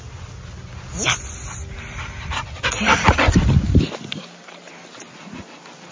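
A chocolate Labrador retriever panting after running in on recall, with a burst of loud rumbling and knocks about three seconds in.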